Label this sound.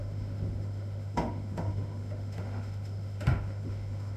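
pot lid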